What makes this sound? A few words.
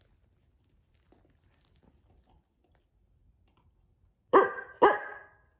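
dog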